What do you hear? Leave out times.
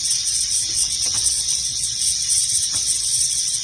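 A steady, high-pitched chorus of insects shrilling.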